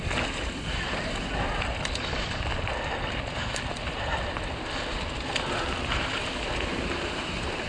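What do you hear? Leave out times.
Mongoose Ledge X1 mountain bike riding down a dirt trail: wind buffeting the microphone and the rush of the tyres on the ground, with scattered clicks and rattles from the bike.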